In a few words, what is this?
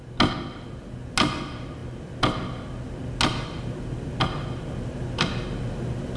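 clock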